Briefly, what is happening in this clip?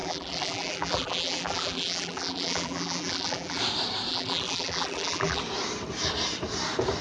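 Hand-held duster being rubbed across a whiteboard to erase it.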